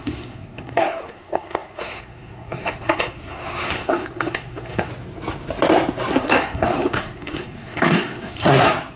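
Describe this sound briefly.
Cardboard boxes of laundry powder being opened by hand: scissors cutting, flaps tearing and rustling, and a plastic bag inside crinkling, in an irregular run of short sharp noises.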